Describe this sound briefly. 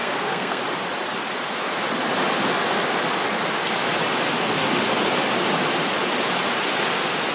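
Small waves rolling gently onto a sandy beach.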